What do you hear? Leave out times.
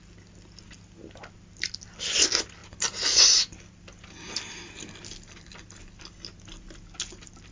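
Close-miked mukbang eating sounds: a person chewing and crunching mouthfuls of rice and fried fish eaten by hand, with scattered small clicks of lips and fingers.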